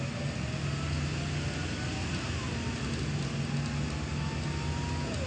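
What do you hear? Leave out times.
Neoplan K4016td city bus pulling away and accelerating, heard from inside the cabin.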